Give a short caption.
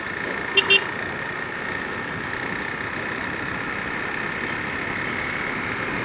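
Motorcycle engine running at road speed under the rush of wind, its pitch drifting up and down with the throttle.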